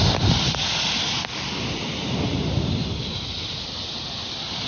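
Wind buffeting the microphone over the steady wash of small waves breaking on a sandy shore, the wind rumble strongest in the first second or so and then easing.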